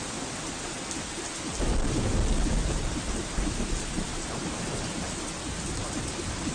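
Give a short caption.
Thunderstorm: steady rain with rolling thunder.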